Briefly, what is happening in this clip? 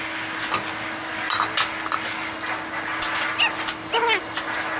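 Metal tools clicking and clinking against steel as the clutch and flywheel area of a truck's diesel engine is worked on by hand, with a few short falling squeaks and a faint steady hum underneath.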